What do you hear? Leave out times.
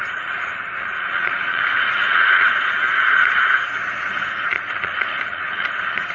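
Steady rushing hiss of wind and tyres on asphalt during a fast mountain-bike descent, swelling and easing a little, with scattered small clicks and ticks from the bike.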